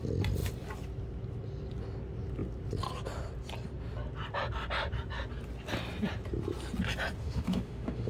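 Bulldog puppy panting in short, breathy bursts, mostly from about two and a half seconds in.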